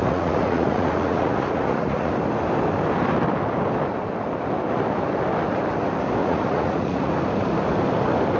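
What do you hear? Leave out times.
Wind rushing over the microphone of a moving motorcycle.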